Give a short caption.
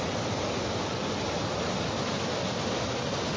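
River water cascading over rock ledges in white-water rapids and small falls.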